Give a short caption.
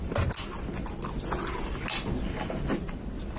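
Mouth sounds of a man eating rice and pork curry by hand: wet chewing and lip smacks, heard as an irregular run of sharp clicks.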